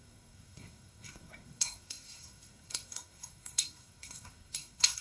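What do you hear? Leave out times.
A plastic spoon clicking and tapping against a small glass bowl while chopped onion is scraped out of it into a ceramic bowl.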